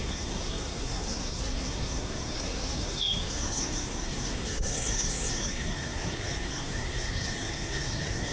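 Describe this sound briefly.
Outdoor woodland ambience: a steady high-pitched pulsing trill with scattered short bird chirps.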